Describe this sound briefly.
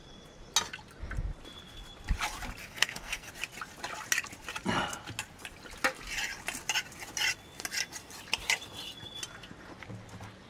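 Scattered light clinks, taps and knocks of pots and utensils, with some dripping and sloshing of liquid, as food is handled and stirred in a cooking pot.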